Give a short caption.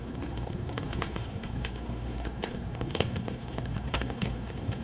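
Crab cakes frying in oil in a non-stick saute pan over high heat, sizzling faintly with scattered crackles and pops.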